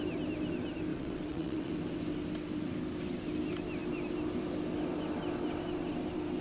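A songbird calling in quick runs of short chirps over a steady low hum, with a single sharp click about four seconds in.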